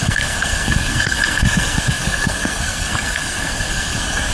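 Water sloshing against a small boat's hull, with scattered soft knocks and small clicks as fishing net is pulled off a sea turtle.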